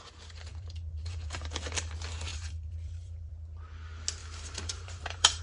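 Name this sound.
plastic bag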